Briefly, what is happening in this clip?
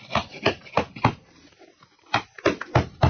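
A small mallet knocking plastic T-moulding into the metal ceiling track of an RV, seating its trimmed leg in the groove. Quick sharp knocks come in clusters of two to five, over and over, with short pauses between.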